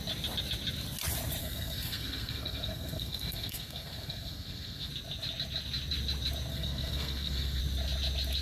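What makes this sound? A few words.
frog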